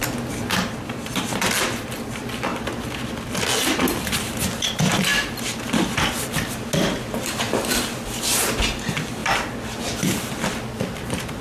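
Leather motorcycle saddlebag being hung over the rear fender and shifted into place by hand: irregular clicks and knocks of its metal buckles and fittings, with leather rustling between them. The loudest knock comes about six and a half seconds in.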